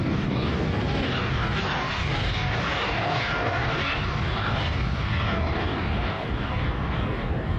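Boeing 777-300ER's twin GE90-115B turbofan engines at takeoff power as the jet climbs out past, a loud steady rumble. Whining tones ride on top and slide slowly lower in pitch as it goes by.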